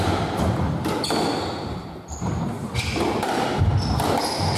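Squash rally: repeated sharp cracks of the ball off rackets and the court walls, with short high squeaks of shoes and thuds of footsteps on the wooden court floor.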